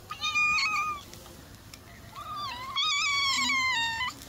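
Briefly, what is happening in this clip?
Domestic cat meowing: four or five high-pitched meows in a row.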